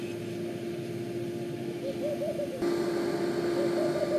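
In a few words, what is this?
bird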